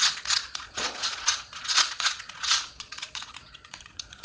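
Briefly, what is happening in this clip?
Plastic 4×4 Rubik's cube being turned by hand: quick runs of clicking and clacking as the layers snap round, in bursts with short pauses between move sequences.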